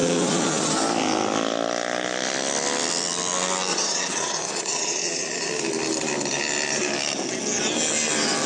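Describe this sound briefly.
Several 150 cc racing motorcycles, two-strokes and four-strokes together, revving through the corners, their overlapping engine notes rising and falling over and over as they brake and accelerate.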